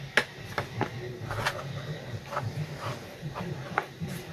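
Light, irregular clicks and taps of a small plastic cat-shaped mirror being handled while its stand is fitted on, about seven sharp ticks spread over a few seconds.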